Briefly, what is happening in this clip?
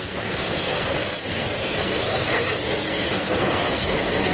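Double-stack intermodal well cars rolling past, their steel wheels running on the rail with a steady rumble and a shifting high-pitched wheel squeal.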